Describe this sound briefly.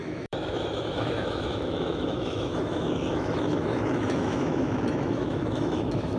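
Blow torch flame burning steadily, a continuous rushing noise as it heats the pan of frying chicken.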